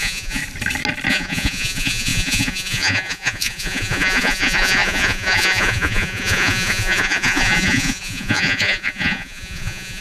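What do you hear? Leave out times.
Skis scraping and carving over packed snow during a downhill run.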